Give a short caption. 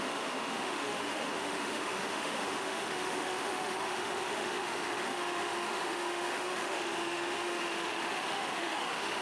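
Diesel engine of a Scania heavy tractor unit pulling a loaded lowboy trailer up a steep hairpin, running steadily under load.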